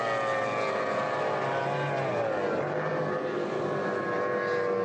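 High-revving outboard engines of racing powerboats whining on the water. About two seconds in, one engine's pitch falls, then it holds steady.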